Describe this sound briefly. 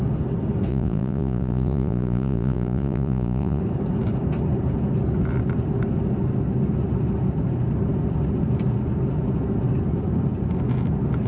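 Steady low drone of a jet airliner's cabin in flight: engine and airflow noise heard from a window seat, with a few faint clicks.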